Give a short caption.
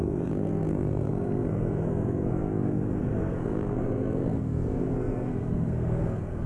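Motorcycle engine running at cruising speed, with road and wind noise. The engine note holds steady.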